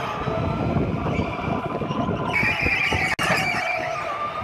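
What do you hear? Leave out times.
Electric go-karts racing on an indoor track: several motors whining, their pitch rising and falling as they speed up and slow through the corners, with repeated tire squeals.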